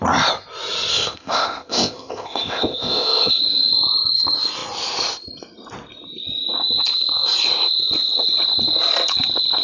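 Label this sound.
insect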